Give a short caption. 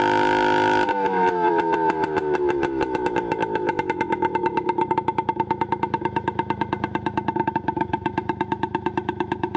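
Scooter engine idling through a Tecnigas aftermarket exhaust.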